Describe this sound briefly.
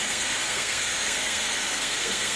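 Band sawmill machinery running steadily, a constant loud mechanical din of the saw and its drive.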